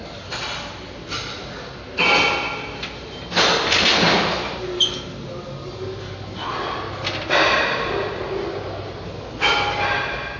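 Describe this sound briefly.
A man breathing hard and grunting through pec deck reps, with knocks from the machine's weight stack.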